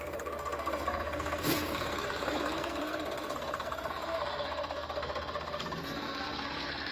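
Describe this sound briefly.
Three-cylinder diesel engines of a John Deere 5310 and a Swaraj 855 tractor running under load as the two pull against each other on a chain, a steady engine drone.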